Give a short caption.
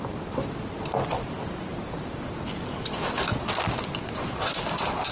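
Two kittens wrestling in a litter tray: scattered scratching and scrabbling of paws in the cat litter and on the newspaper, with bumps against the tray.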